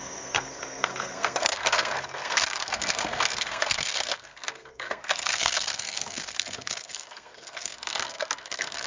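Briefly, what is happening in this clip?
Twin-shaft shredder's steel cutter discs crushing a plastic toy truck and its car-carrier trailer. The shredder makes dense cracking and crunching over its drive's steady hum, in two long bouts with a short lull between them.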